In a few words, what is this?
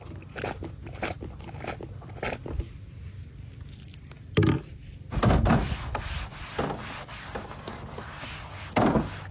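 garden hose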